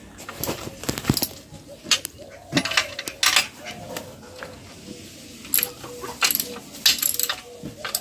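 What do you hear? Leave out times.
Irregular metallic clinks and clanks of a hand tool and steel parts on a chain-link fencing machine's die mount as its fitting is fully tightened.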